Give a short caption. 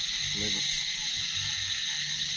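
Steady chorus of night insects such as crickets.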